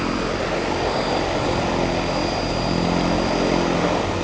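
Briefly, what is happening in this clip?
Air Tractor firefighting plane taxiing with its turboprop engine running: a high turbine whine over the drone of the propeller.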